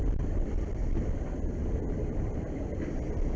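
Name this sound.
fire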